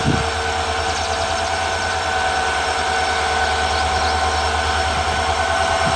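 WDP4 diesel-electric locomotive's 16-cylinder two-stroke engine running as it slowly pulls a passenger train away, a steady low drone with steady whining tones above it.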